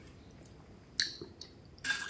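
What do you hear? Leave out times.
Fingers mixing rice and curry on a plate, close to the mic: soft wet squishing, small clicks and chewing.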